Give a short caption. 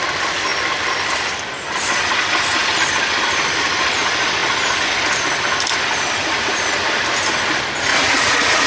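Alco RS-18u diesel locomotive with a V12 engine, approaching.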